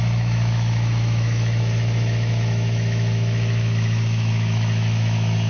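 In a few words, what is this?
car engine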